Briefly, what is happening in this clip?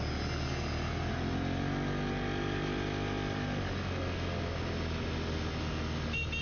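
Grizzly 200cc ATV engine running on the move, its pitch rising and falling with the throttle.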